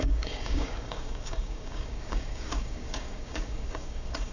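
Trading cards being flipped one by one off a hand-held stack, each card giving a light, sharp click, roughly three a second, with a soft thump near the start.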